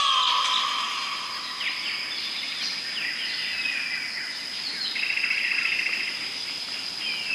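Birds calling over a steady, high insect drone. A loud descending whistle comes at the start, followed by a few falling whistled notes and a short trill.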